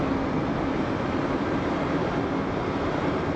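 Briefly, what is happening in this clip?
Sport motorcycle's engine running steadily under way, with a constant rush of wind over the microphone.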